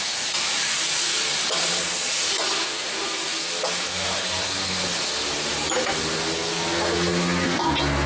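Pig liver and ginger sizzling in a wok as the liquid they released cooks down, with a metal spatula scraping and tapping against the wok about six times. A steel wok lid goes on near the end while a low rumble swells up.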